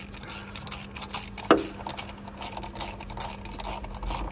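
Ratchet wrench clicking in quick runs as a bolt on a crankcase ventilation filter housing is wound in, with one sharp metallic clink that rings briefly about two seconds in.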